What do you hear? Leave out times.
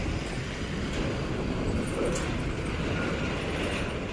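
A large intercity bus passing close by, its engine and tyres making a loud, steady rumble, with a few short clanks.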